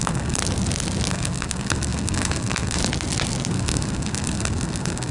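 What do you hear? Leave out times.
Wood fire crackling in a fireplace: irregular sharp pops and snaps, a few louder ones, over a steady low rumble.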